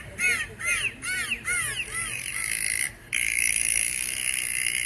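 A bird calling over and over, short rising-and-falling calls about two and a half a second, dying away about two seconds in; then a steady hissing buzz, broken briefly about three seconds in.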